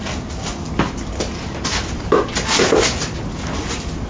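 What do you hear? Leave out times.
A toddler's footsteps and light scuffs and rattles as he carries a small plastic bucket of leaves.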